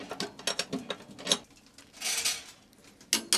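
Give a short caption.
Separate metal clinks and scrapes, some ringing briefly, as steel tongs shift burning charcoal in a small steel fire box and a wood stove's metal door is handled.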